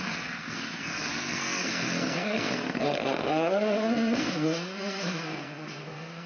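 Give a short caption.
Ford Fiesta rally car's engine revving hard at stage speed, its pitch climbing and dropping quickly through gear changes.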